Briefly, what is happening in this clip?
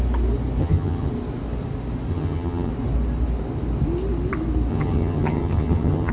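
Pedestrian city-street ambience: a steady low rumble with faint, wavering voices of passers-by and a few light clicks.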